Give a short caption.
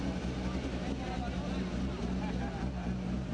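Abarth Grande Punto Super 2000 rally car's engine idling steadily, with crowd voices around it.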